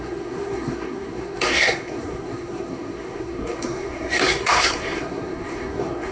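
Metal chopsticks and a metal spoon clinking and scraping against a stainless steel compartment tray: a brief scrape about one and a half seconds in and two quick clinks about four seconds in, over a faint steady hum.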